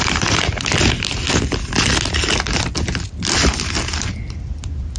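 Small clear plastic bag crinkling with little crackles as it is handled and the bracelet is taken out of it; the crinkling dies away about four seconds in.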